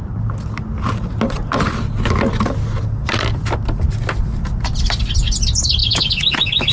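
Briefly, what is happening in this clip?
Birds chirping in two short rapid bursts, over sharp clicks and rattles of hands unscrewing and lifting off the plastic air filter cover on a push mower's Briggs & Stratton engine.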